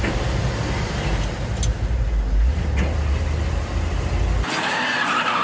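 1962 Mercury Comet's inline-six engine running as the car drives, a deep rumble. A little before the end the sound changes abruptly to a thinner hiss, with a sharp knock near the end.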